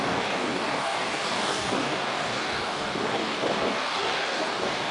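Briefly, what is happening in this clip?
Jet airliner engines on the runway after landing: first an Airbus A330 rolling out.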